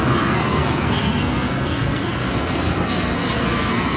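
Steady outdoor background noise with a few faint, short chirps, likely distant birds.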